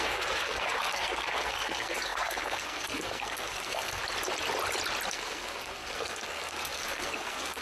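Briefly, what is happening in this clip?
Flowing river water.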